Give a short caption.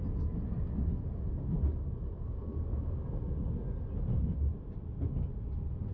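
Inside an electric train braking to a stop: a steady rumble of wheels on the rails, with a motor whine of several tones that falls slowly in pitch as the train slows.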